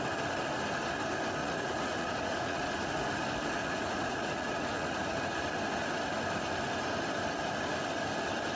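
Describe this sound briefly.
Planet X Jobsworth X2 canister gas stove burner hissing steadily under its pot as the water heats toward the boil.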